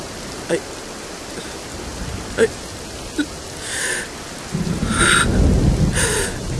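Steady rain ambience, with a low rumble of thunder that swells from about four and a half seconds in and fades near the end. A few short breathy sounds from a voice come over it.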